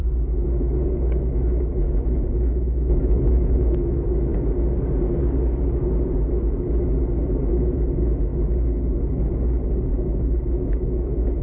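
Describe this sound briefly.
Wind rushing over a handlebar-mounted camera's microphone on a moving bicycle, a steady low rumble, with the tyres humming on the asphalt.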